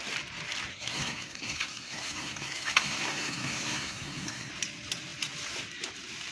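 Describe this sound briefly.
Powdered earthing compound poured from plastic bags into an earth-rod borehole. It makes a dense crackling hiss.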